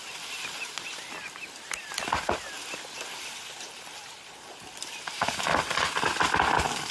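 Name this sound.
elephant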